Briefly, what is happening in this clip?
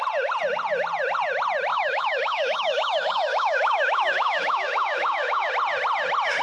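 Siren sounding the earthquake-drill alarm.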